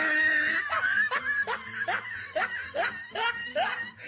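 Pomeranian puppy yapping: one drawn-out high call, then a quick run of short, rising yaps.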